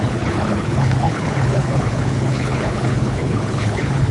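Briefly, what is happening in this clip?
A motorboat engine droning steadily, its low hum shifting in pitch a few times, with short bird calls chirping here and there.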